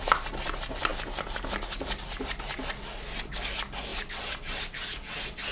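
Wide flat paintbrush scrubbing acrylic paint into a canvas in quick back-and-forth strokes: a faint, even, rhythmic brushing rasp.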